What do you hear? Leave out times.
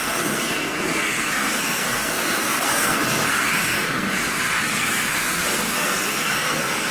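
Kyosho Mini-Z RC cars running laps on a carpet track: a steady hiss of small electric motors and tyres.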